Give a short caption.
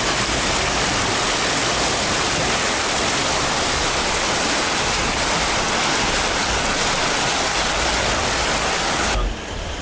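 River water surging and splashing against the side of a car as it fords a muddy mountain river, a loud steady rush heard right beside the door.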